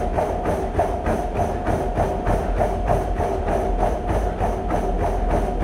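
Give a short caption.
Treadmill running with a steady motor whine.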